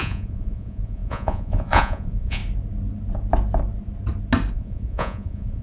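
Paintbrush tapping and scraping in the wells of a watercolour mixing palette while paint is mixed: a scatter of short clicks, the loudest a sharp knock a little under two seconds in.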